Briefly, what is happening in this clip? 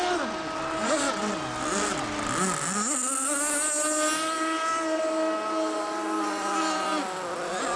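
Small two-stroke nitro engines of RC offshore racing boats running flat out, a high, steady buzzing note.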